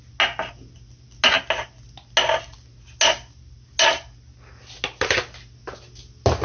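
Sharp clinks and knocks of a utensil against a metal mini muffin pan, about one a second with short scrapes between, as thick muffin batter is scooped and dropped into the cups.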